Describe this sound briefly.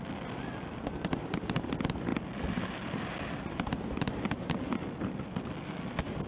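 Aerial fireworks display: shells bursting one after another in rapid, overlapping bangs and cracks over a continuous low rumble.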